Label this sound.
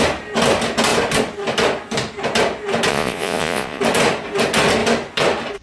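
cat flap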